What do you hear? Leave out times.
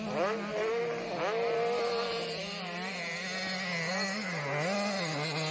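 Several 85 cc two-stroke motocross bikes racing, engines revving up and down.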